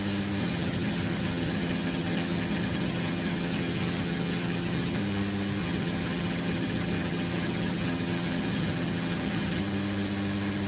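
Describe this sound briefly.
Metal lathe running with a steady hum while a boring bar cuts inside the outlet hole of an air compressor pressure switch, boring it out to the root diameter of a 1/4 BSP thread.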